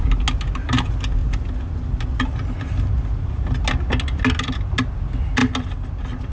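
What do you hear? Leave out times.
Screwdriver and copper wire working the terminal screws of a metal AC disconnect box: scattered small metallic clicks and scrapes, with three sharper clinks, over a low steady rumble.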